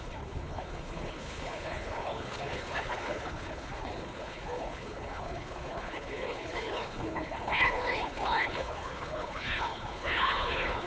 Soundscapes > Urban
Kids playing in a pool at a beachside condo in Southern Alabama. Summer, midday. Splashing